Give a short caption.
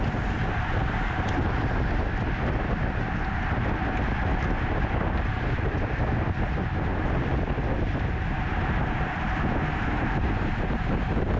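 Steady wind rush and road noise from a racing bicycle riding at speed in a criterium, with a thin steady hum running throughout.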